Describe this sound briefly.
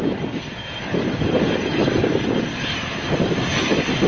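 A diesel-hauled train of coal hopper wagons rolling past.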